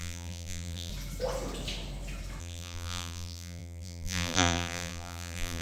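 Dishes being washed by hand at a kitchen sink: water splashing and trickling, with dishes knocking now and then and one louder clatter about four seconds in.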